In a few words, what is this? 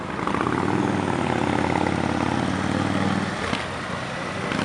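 motorcycle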